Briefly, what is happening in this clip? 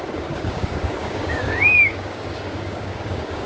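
Steady low rumbling background noise.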